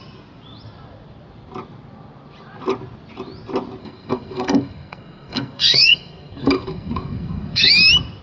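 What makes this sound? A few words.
canary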